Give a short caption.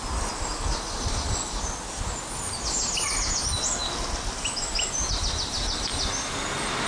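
European goldfinches twittering.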